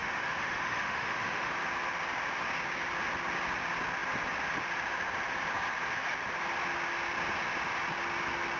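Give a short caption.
A passenger train running on the rails, heard from inside the carriage as a steady rush and rumble of wheels and air.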